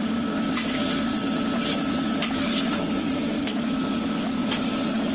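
A steady, loud, low mechanical drone from a running machine, with scattered light scrapes and taps over it.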